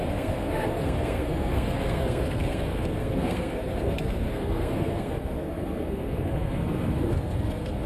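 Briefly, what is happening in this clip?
Loud steady rush of wind on the microphone mixed with tyre and rattle noise from a mountain bike riding a dirt singletrack.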